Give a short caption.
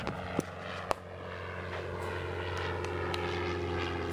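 An aircraft passing overhead: a droning hum that drops in pitch as it goes by.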